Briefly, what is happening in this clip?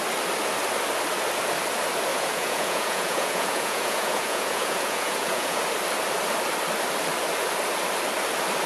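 Shallow river water rushing and gurgling over and around mossy stones, a steady even rush of flowing water with a small cascade spilling over a boulder.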